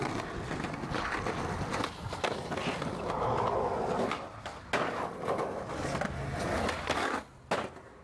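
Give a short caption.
Skateboard wheels rolling on concrete, broken by many sharp clacks of the board popping and landing.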